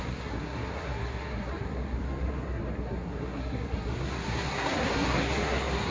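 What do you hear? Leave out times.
Wind buffeting the microphone over waves washing in the channel.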